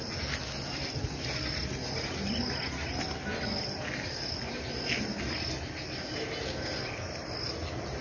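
A cricket chirping faintly and steadily, a short high chirp about twice a second.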